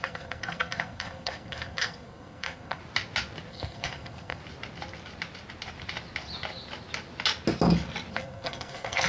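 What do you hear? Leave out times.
A small screwdriver working screws out of a hot air brush's plastic housing: a run of quick, irregular light clicks and ticks, with a few louder knocks.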